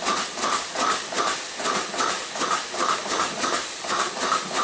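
Small homemade live-steam engine running at its first start-up, chuffing in an even rhythm of a few beats a second as its flywheel drives a flat belt to a Meccano pulley.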